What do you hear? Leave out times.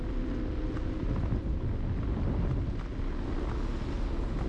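Apollo Explore electric scooter's motor whining while riding.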